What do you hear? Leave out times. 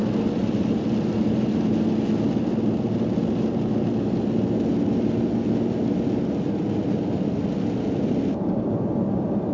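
Steady car road noise heard inside the cabin: engine and tyres on a wet highway.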